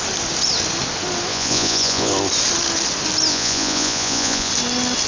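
Outdoor ambience in which a small bird repeats a short, high, rising-and-falling chirp about once a second over a steady hiss, with faint short low tones underneath.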